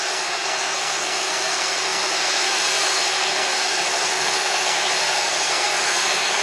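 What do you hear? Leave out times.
Terra-Gator 8133 slurry applicator's diesel engine running steadily under load while it pulls its slurry injector through the soil. It grows steadily louder as the machine comes closer.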